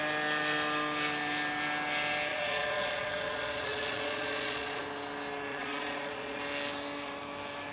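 Sig Kadet LT-40 radio-controlled model plane's engine running steadily in flight. Its pitch slides slowly lower and it grows fainter as the plane moves away, dropping a little further near the end.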